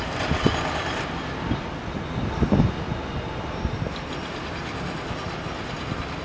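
Airbus A321 jet airliner landing: a steady low rumble of its engines, with wind buffeting the microphone now and then.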